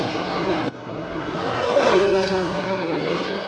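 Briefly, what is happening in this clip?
1960s Formula One racing car engines running at high revs, with cars passing and their engine note dropping in pitch as they go by. The sound changes abruptly several times.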